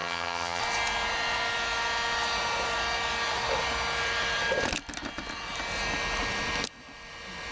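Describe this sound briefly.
A 1500-watt electric heat gun running steadily on high, its fan motor holding one constant tone over a blowing rush.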